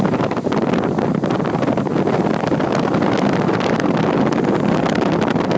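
Steady rush of wind buffeting the microphone at an open window of a moving car, with the car's road noise underneath.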